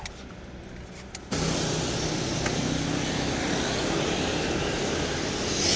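Traffic and road noise, which gets suddenly much louder less than one and a half seconds in and then stays steady.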